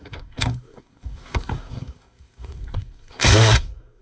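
Cordless impact driver driving a screw into wood, run in short stop-start pulses with clicks, then a loud half-second burst about three and a half seconds in as the screw goes home.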